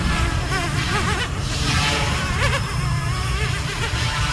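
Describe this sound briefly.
Electric RC helicopter (Goosky S2 with a heavy resin-printed airframe) flying low, its motor and rotor making a buzzing whine that wavers up and down with throttle. Its throttle was left at only 60%, probably why it flies sluggish.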